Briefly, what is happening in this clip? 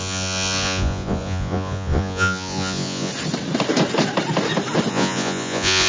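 Oxy-fuel cutting torch hissing as its flame cuts through a steel truck chassis beam. The hiss jumps abruptly in level several times, and scattered clicks and knocks sound through it.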